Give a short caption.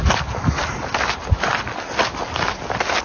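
Footsteps on a gravel path at a steady walking pace.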